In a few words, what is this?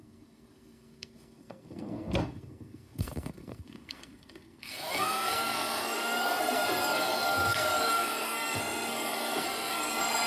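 vacuum cleaner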